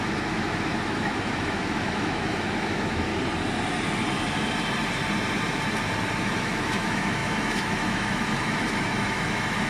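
Steady fan and machine hum of projection-booth equipment, with a few faint clicks near the end from the projector's film-path parts being handled.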